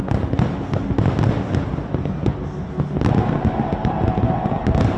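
A fireworks display: aerial shells bursting in rapid, irregular bangs over continuous crackling. A steady high tone joins in about three seconds in.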